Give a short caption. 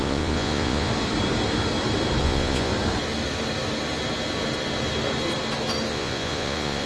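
Steady rush and rumble of jet engines and airflow heard inside a jet aircraft's cockpit.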